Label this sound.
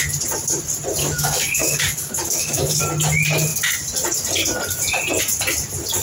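frog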